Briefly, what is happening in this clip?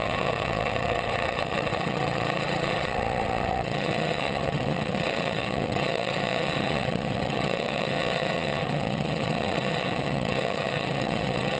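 Racing champ kart's engine running hard at race speed, heard from a camera mounted on the kart, its pitch shifting a little as the kart goes through the turns.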